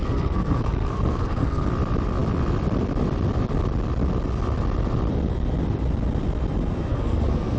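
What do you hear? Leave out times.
Motorcycle riding at around 100 km/h: steady engine and road noise under heavy wind rush on the microphone.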